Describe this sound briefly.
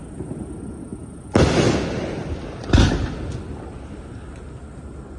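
Aerial firework shells bursting, heard from middle distance.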